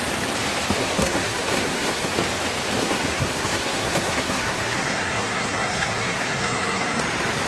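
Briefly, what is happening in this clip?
Steady rain falling, an even hiss that holds throughout.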